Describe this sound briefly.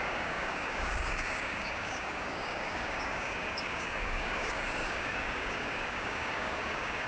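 Steady noise of a JAL Airbus A350-900 taxiing, its Rolls-Royce Trent XWB engines running.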